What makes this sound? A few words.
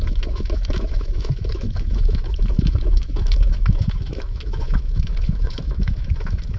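underwater ambience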